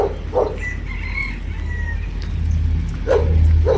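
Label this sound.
dog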